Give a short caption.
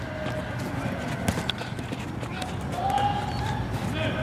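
Children's voices calling out, unclear and at some distance, over outdoor background noise, with two sharp knocks of footballs being kicked.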